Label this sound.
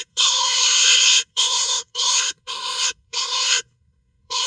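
predator call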